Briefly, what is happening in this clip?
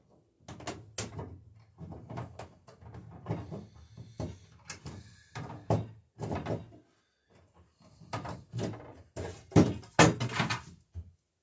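Hammer riveting the lapped wooden planking of a dory hull. First come scattered knocks and taps.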